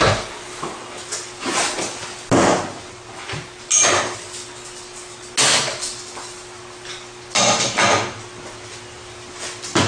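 A series of sharp knocks and clunks from objects being handled and set down, about seven spread unevenly, over a faint steady electrical hum.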